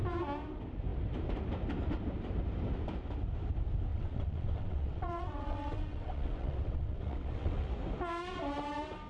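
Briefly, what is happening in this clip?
Train horn.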